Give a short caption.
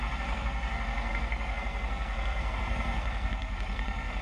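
Alon A2 Aircoupe's Continental C90 four-cylinder air-cooled engine and propeller running steadily in flight, heard from inside the cabin.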